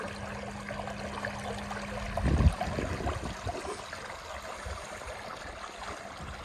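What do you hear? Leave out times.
Small waves lapping and trickling at the water's edge.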